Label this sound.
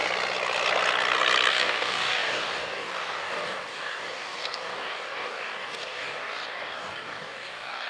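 propeller aircraft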